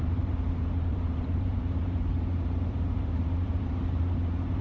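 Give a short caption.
Steady in-cabin drone of a diesel car cruising at motorway speed: a constant low engine hum blended with tyre and road noise, unchanging in pitch and level.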